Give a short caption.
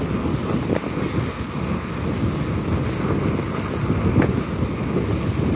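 Wind buffeting the microphone of a camera carried on a moving bicycle, an uneven low rushing and fluttering, with a couple of faint ticks.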